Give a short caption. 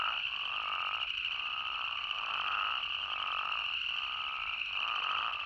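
Chorus of spadefoot toads calling.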